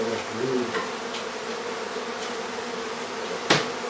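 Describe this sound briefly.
A large colony of honeybees buzzing steadily as their hive is being taken out of the wall, the swarm stirred up around the opened comb.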